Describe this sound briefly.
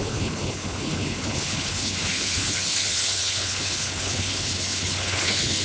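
Double-headed steam locomotives C61 20 and C57 180 starting a train, hissing steam from the open cylinder drain cocks and chuffing as they pull away.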